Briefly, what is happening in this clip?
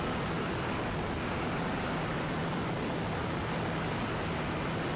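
KTM RC 390's single-cylinder engine held at steady high revs at about 165 km/h, under a constant heavy rush of wind on the microphone.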